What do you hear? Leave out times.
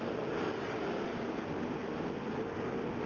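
Steady city street traffic noise: car and motorcycle engines running together without a break, with a wavering engine hum.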